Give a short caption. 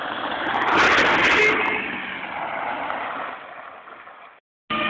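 Rally cars passing at speed on a gravel road, one after another in three abrupt cuts. Each engine revs up as the car approaches and fades as it goes by, with tyres throwing gravel. In the last pass the engine is heard climbing in pitch through the gears.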